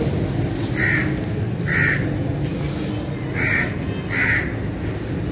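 Four short, harsh, crow-like bird calls, spaced a second or so apart, over a steady low rumble.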